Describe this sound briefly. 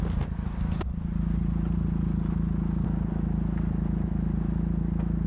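Mazda RX-8's 1.3-litre twin-rotor Wankel engine, heard at the tailpipe through an aftermarket exhaust system.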